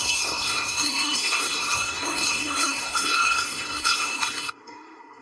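Many goat bells ringing and jangling together as a herd of goats walks along. The sound cuts off abruptly about four and a half seconds in, leaving something much quieter.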